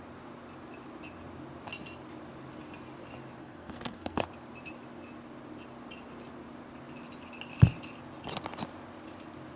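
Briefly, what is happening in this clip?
Steel motorcycle wheel spokes jingling and clinking against each other and the hub, as they are threaded one by one into the hub flange during wheel lacing, with a few sharper metallic knocks.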